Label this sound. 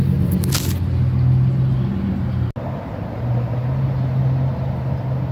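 car engine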